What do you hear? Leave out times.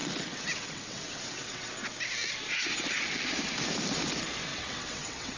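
A crowd of vultures squabbling over a carcass: scattered harsh, shrieking squawks and hisses.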